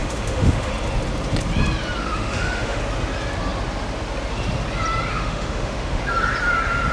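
Narrow-gauge steam locomotive moving slowly, with soft low thuds about once a second. Wavering high whistling tones come and go over it, the longest near the end.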